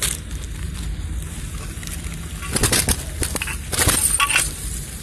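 Rustling and crackling of dry grass and a nylon mist net being handled by hand while a caught quail is worked free, with scattered sharp clicks that come thickest from about two and a half to four and a half seconds in.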